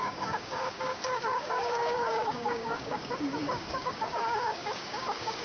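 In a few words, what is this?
chicken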